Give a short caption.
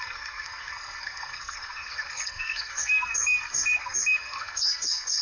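A small songbird singing: several runs of rapid, evenly repeated high chirps.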